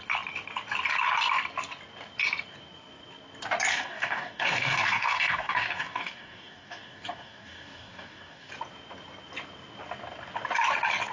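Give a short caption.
A drink poured from a plastic pitcher into a glass.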